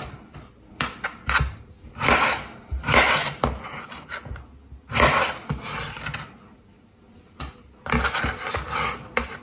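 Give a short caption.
Kitchen knife cutting through peeled mango and knocking on a wooden chopping board, in irregular strokes with gaps between, a few of them sharp knocks.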